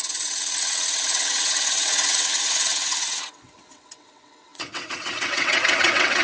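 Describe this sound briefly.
A gouge cutting stone pine spinning on a wood lathe: stretches of hissing, scraping cutting noise broken by several short breaks, over a faint steady whine from the lathe.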